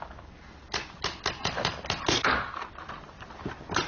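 Paintball markers firing: a quick string of about seven sharp pops from about a second in, roughly five a second, then a single pop near the end.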